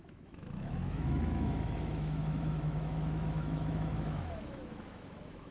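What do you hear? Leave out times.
Small outboard motor on an inflatable boat running, revved up in three spells with its pitch rising and falling, and dropping back to a low idle in between while the boat is manoeuvred at slow speed.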